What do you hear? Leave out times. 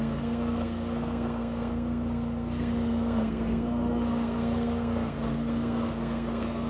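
Trailer-mounted leaf vacuum running steadily, its engine and fan drawing leaves up the wide suction hose: a loud, even drone with a steady hum under a rushing noise.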